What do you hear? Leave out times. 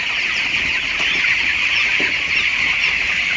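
A large flock of 18-day-old broiler chicks peeping continuously, a dense, steady chorus of high-pitched calls.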